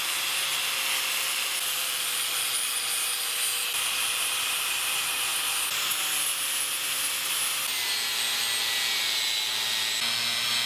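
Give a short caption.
Angle grinder with a sanding disc running against a steel axe head, grinding off scale.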